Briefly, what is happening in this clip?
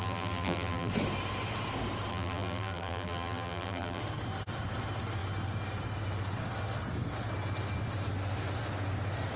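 Electric train running into a station platform. The wheels knock over rail joints a few times and a thin, slightly falling wheel-and-brake squeal rises over a steady low hum.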